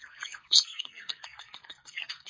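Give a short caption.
Budgerigars chattering and warbling, with sharp squawks scattered through it.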